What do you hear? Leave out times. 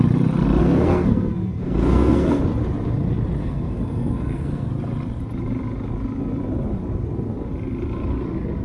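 A small dirt-bike engine running in a low gear on a descent.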